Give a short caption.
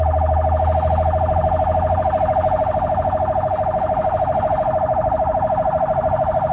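Fire engine's siren sounding without a break at one steady pitch, heard from inside the truck's cab over the low rumble of its engine.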